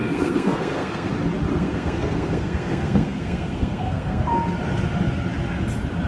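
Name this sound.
train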